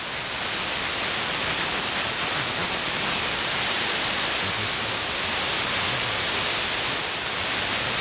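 Software-defined shortwave receiver in AM mode tuned to an empty frequency in the 31 metre band: steady static hiss of band noise, with no station coming through.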